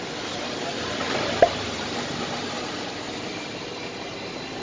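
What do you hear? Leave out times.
A shopping trolley rolling and rattling over a hard floor, over a steady hum of background noise.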